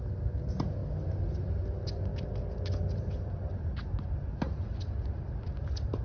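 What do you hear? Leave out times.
Tennis rally on a hard court: sharp pops of racket strings striking the ball, with quick taps and scuffs of tennis shoes on the court between shots, over a steady low rumble.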